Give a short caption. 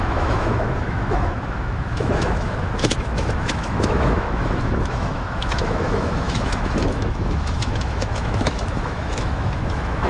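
Steady wind rumbling on the microphone aboard a small open boat, with a few brief knocks and clicks from a striped bass being handled and unhooked on the deck.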